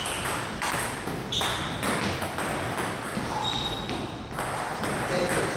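Table tennis balls being struck by bats and bouncing on the tables: a string of sharp clicks at irregular spacing, some with a short ringing ping.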